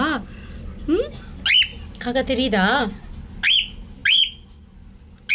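Cockatiel talking, repeating a short mimicked phrase in a wavering, warbling voice, broken by sharp rising chirp calls about one and a half, three and a half and four seconds in.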